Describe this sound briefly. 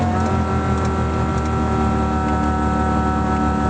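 Mazda RX-7 FC's 13B rotary engine heard from inside the cabin, on and off the throttle.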